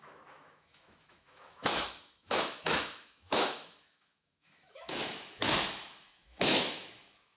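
Balloons popping: about seven loud, sharp bangs in quick succession from about one and a half seconds in, each with a short fading echo.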